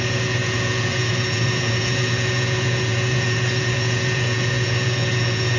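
KitchenAid stand mixer with its wire whisk attachment running steadily, a constant motor hum and whine, beating egg whites and sugar toward stiff-peaked meringue.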